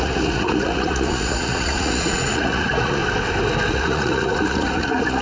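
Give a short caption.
Underwater sound picked up by a diver's camera: a steady muffled rush full of crackling.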